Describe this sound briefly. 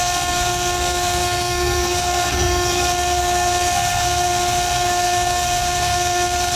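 PHI tube bender running under power: a steady machine hum with several steady whining tones over a low rumble.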